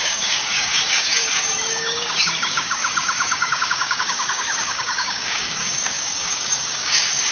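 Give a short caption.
Forest ambience of insects and birds: a steady high-pitched insect drone with scattered bird chirps.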